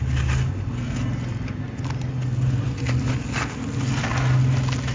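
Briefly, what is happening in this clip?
Wet sand-cement chunks crushed by hand and dropped into a basin of muddy water.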